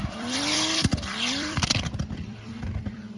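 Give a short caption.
Toyota 1JZ inline-six in a BMW E30 drift car, held high in the revs through long slides while the tyres screech.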